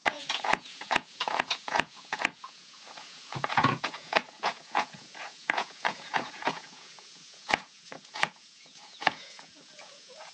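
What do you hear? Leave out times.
Cooking sounds: many irregular knocks and clicks.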